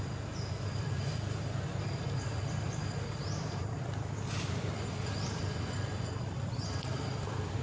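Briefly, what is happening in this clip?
Forest ambience.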